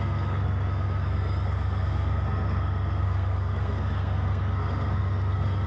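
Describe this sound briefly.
Engine of a wooden crossing boat running steadily with a loud low drone.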